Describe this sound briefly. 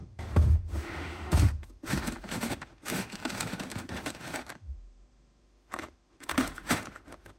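Desk supplies being handled: a few sharp knocks as things are set down, with rustling and sliding between them.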